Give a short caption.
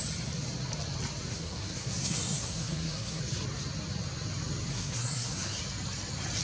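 A motor vehicle's engine running steadily nearby, a low drone.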